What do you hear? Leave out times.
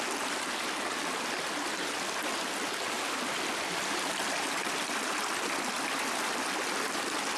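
Shallow rocky stream flowing over stones: a steady rush of running water, swelling a little now and then.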